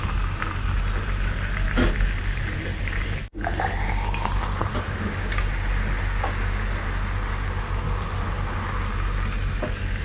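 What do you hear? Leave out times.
Coca-Cola poured from a plastic bottle into a glass, the carbonated drink fizzing steadily as the glass fills.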